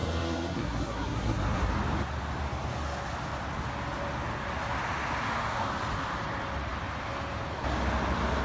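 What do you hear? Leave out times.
Heavy diesel trucks pulling through an intersection.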